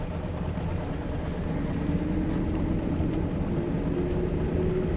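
An engine running with a steady low hum. A fainter tone above it rises a little about two seconds in and then holds.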